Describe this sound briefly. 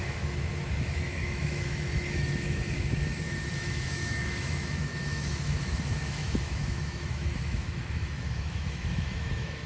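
Aircraft engines running at an airport.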